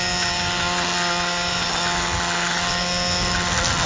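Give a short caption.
Milwaukee M18 cordless string trimmer running at a steady, pitched whine while cutting grass along a patio edge, with a few sharp clicks along the way.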